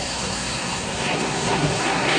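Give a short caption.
Union Pacific Big Boy 4014 steam locomotive giving off a steady high hiss of steam.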